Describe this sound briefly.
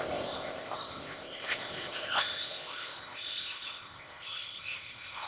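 Steady high-pitched insect trill, with a few soft clicks or rustles over it.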